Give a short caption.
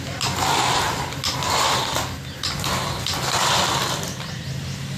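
Toy remote-control car's small electric motor and plastic gears whirring in several short bursts as it drives across concrete, with scattered sharp clicks.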